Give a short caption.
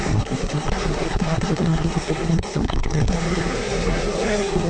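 A small multicopter's electric motors and propellers whining steadily in flight, the pitch wobbling up and down as the motors hold it against strong wind, with wind rumbling on the onboard camera's microphone.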